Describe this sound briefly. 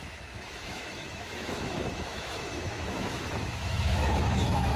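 Long Island Rail Road train passing close by at Mineola.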